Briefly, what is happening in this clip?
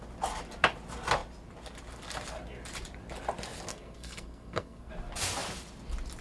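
Foil trading-card pack wrappers torn open and crinkled by hand, in irregular crackling bursts.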